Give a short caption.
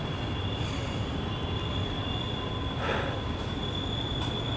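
Norfolk Southern double-stack intermodal freight train rolling past, a steady low rumble of the cars with a thin, steady high-pitched wheel squeal.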